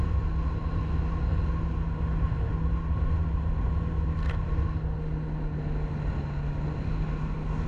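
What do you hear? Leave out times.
Yamaha marine engine running at a steady cruising speed, a constant drone, over rushing water and wind noise.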